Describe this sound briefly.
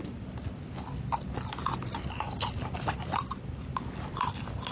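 A thin plastic bottle being squeezed and crinkled as glossy blue glitter slime is worked out of it, with sticky clicks and squelches as the slime is pulled and stretched between fingers. The clicks and crackles come irregularly, in clusters.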